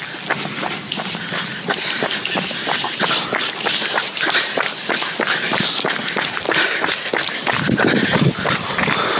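Brisk footsteps on asphalt, about two to three steps a second, from a person walking behind a tracking dog on a long line. A brief louder, lower rustle sounds about eight seconds in.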